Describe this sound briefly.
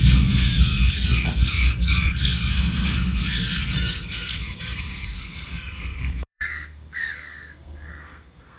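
Outdoor ambience by open water: a low rumble that fades away, under a busy chorus of distant birds calling. After a cut, the rumble is gone and only a few scattered bird calls are left.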